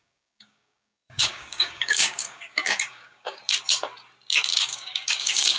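Close-miked crunching of crispy fried pig ears (crispy tenga) being bitten and chewed: rapid clusters of sharp cracks that start a little under one and a half seconds in, after a near-silent moment.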